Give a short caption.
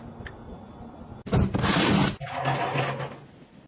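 Household objects being handled.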